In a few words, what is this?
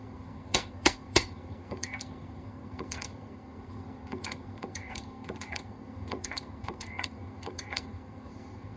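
relay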